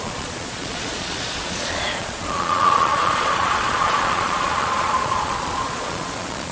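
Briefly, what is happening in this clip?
A woman's long, soft exhalations through the mouth, breathing out on the effort of each leg lift.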